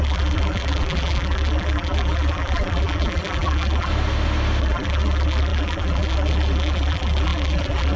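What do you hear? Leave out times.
Ready-mix concrete truck's diesel engine running steadily as it turns the drum and discharges concrete down the chute: a constant low drone.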